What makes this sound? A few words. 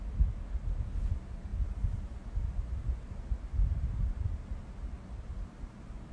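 microphone rumble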